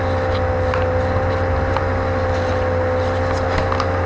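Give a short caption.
A steady hum holding one mid-pitched tone over a low drone, with a few faint ticks of paper being handled as it is folded.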